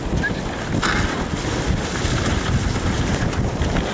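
Steady wind rumble on the microphone, with the hiss of a moving dog sled's runners over snow as the husky team pulls it along.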